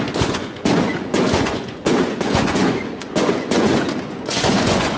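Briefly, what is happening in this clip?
Aerial fireworks display.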